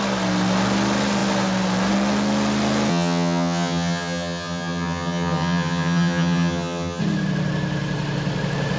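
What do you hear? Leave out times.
Airboat engine and propeller running loud.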